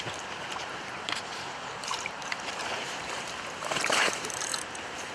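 A hooked pike thrashing at the water's surface: small splashes over a steady hiss, with one loud splash about four seconds in.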